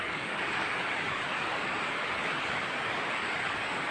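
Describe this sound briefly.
Heavy tropical rain pouring down, a loud, steady hiss of water.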